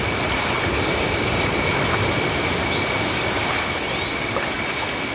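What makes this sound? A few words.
ambience track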